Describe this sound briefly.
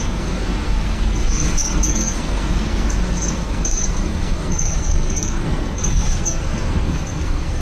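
Optare Solo M950 bus heard from inside the saloon while under way: steady diesel engine and road rumble.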